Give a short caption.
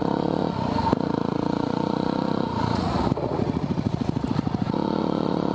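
Yamaha WR250R dual-sport motorcycle's single-cylinder engine running under the rider, its pitch rising and falling several times as the throttle is opened and closed.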